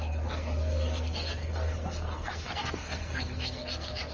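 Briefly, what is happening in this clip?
Small dogs panting and scuffling on grass as they play, with many short rustles and patters of paws, over a low rumble.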